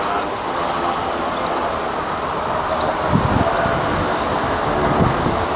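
Steady outdoor background rumble with no clear single source, with a couple of short low thumps past the middle and a few faint high chirps.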